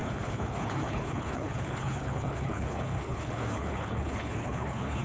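A boat engine running steadily, a low even drone, under a rush of wind and water noise.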